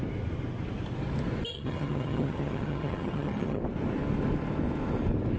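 Motorcycle engine running steadily on the move, with wind and road noise, and a brief high tone about one and a half seconds in.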